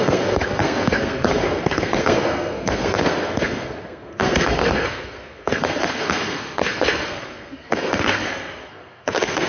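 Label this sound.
fireworks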